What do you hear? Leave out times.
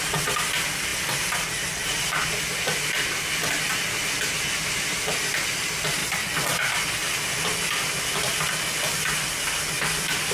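Small electric motor and plastic LEGO Technic gears of a walking robot whirring steadily.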